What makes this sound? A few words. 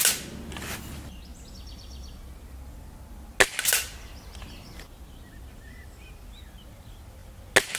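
air rifle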